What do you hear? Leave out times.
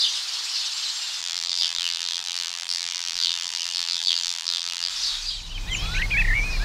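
Forest ambience: a steady high hiss with many quick, high bird chirps.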